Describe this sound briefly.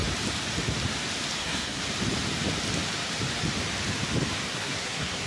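Heavy cyclone rain pouring down in a steady, dense hiss, driven by strong wind.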